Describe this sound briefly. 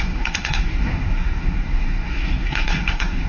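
The switch button of a Maytech MTSKR1905WF waterproof remote is clicked quickly several times in a row.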